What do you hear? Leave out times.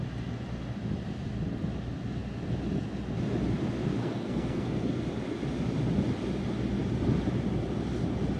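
Passenger car ferry's diesel engines droning steadily as the ship passes close, with the rush of its wake and wind buffeting the microphone.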